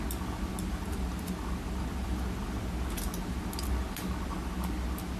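A handful of light, irregularly spaced ticks as metal tweezers pick up and set small brass lock pins into the holes of a pinning tray, the sharpest about three and a half seconds in.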